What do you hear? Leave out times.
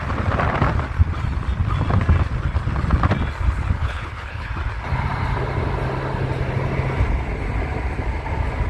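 Road and engine noise of a moving car heard from inside the car: a steady low rumble of tyres and engine, swelling louder a few times.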